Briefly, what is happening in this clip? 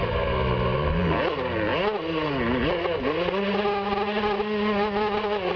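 Yamaha YZ125 two-stroke single-cylinder motocross engine running hard, revving up and dropping back over and over as the rider works the throttle and gears. Wind and rumble on the handlebar-mounted microphone run under it.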